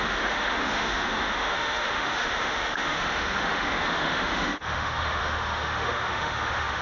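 Steady rush of river water flowing around a wading angler, with one sharp click about two and a half seconds in and a brief dropout about four and a half seconds in.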